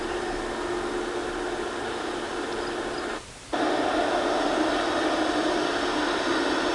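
Steady rumble and hiss of a double-stack container train rolling past, played back through a TV speaker. It drops out briefly about halfway through and returns a little louder.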